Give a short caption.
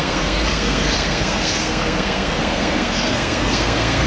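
Small birds chirping in short, repeated calls over a steady low hum and background noise.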